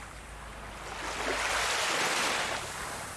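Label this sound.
ocean waves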